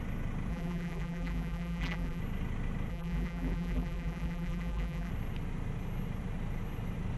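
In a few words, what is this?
truck engine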